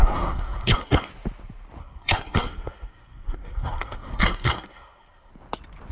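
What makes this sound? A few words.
pistol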